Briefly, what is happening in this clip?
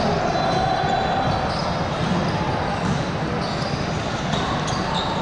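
Steady din of a large indoor volleyball tournament hall: many voices of players and spectators chattering at once, balls being struck and bouncing on the courts, and scattered short high squeaks, all echoing in the big hall.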